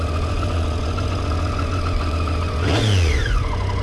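Triumph Street Triple 675R inline-three engine on its stock exhaust, idling steadily. About three seconds in, the throttle is blipped once: the revs shoot up and fall straight back to idle.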